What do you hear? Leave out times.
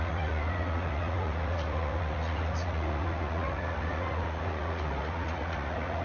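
Steady low hum of a parked airliner's cabin.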